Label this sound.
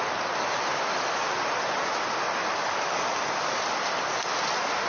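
rain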